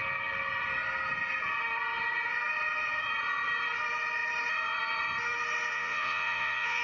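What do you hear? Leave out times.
Several German ambulance and emergency-doctor vehicle two-tone sirens (Martinshorn) sounding at once, their alternating notes overlapping out of step, over the engine and tyre noise of the passing vehicles.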